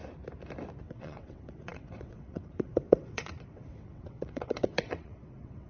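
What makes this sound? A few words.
handling noise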